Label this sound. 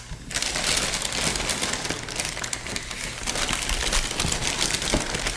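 wrapping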